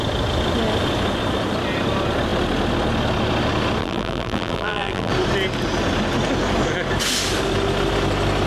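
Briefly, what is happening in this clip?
Steady road and engine noise of a moving motor vehicle.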